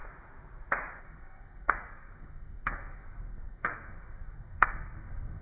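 Evenly spaced sharp clicks, about one a second, each followed by a short fading hiss.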